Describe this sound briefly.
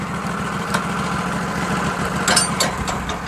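Wood-Mizer LT15GO sawmill's engine running steadily without cutting.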